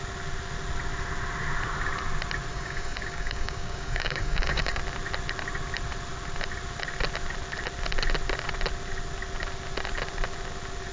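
Ride noise from a camera mounted on a motorized bicycle running over a rough, gravelly road shoulder: low wind rumble with scattered rattles and knocks from the bumps, over a faint steady whine.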